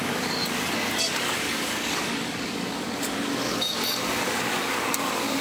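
Two or three rapid metal knocks at the very start, then a motor running steadily with an even drone.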